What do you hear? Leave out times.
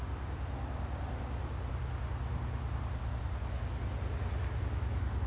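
Amtrak Pacific Surfliner passenger train led by an F59PHI diesel-electric locomotive, approaching and passing at speed.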